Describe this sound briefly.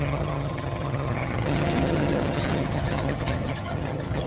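Diesel engines of a Mahindra tractor and a JCB 3DX backhoe loader running.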